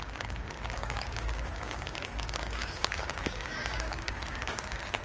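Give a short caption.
Footsteps on wet paving with scattered rain patter, a dense run of small clicks over a steady low rumble.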